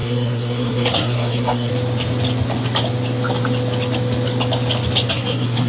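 Computer keyboard keystrokes: scattered light clicks starting about half a second in, coming quicker in the second half as a user name and password are typed, over a low steady hum.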